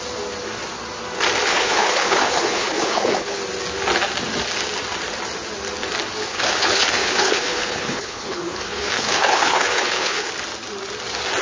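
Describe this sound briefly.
Upright bagless vacuum cleaner running with a steady motor hum, pushed back and forth over a rug. It sucks up a pile of small rubber bands, hair and debris that crunch and rattle into the dustbin.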